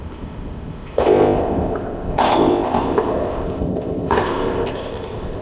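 Soft tennis rackets striking the rubber ball in a rally: four sharp hits, each ringing out with a long echo in a large indoor hall.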